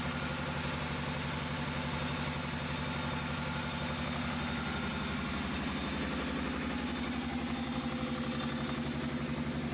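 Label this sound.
diesel engine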